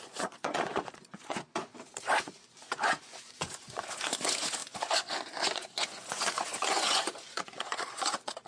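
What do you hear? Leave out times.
Plastic shrink wrap and foil trading-card pack wrappers crinkling and tearing as card boxes are unwrapped by hand, a continuous run of irregular crackles.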